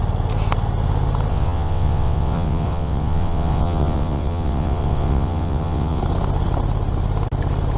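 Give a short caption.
Longtail mud motor on a duck boat running under way at steady speed, pushing the boat across the marsh. The engine sound starts and stops abruptly.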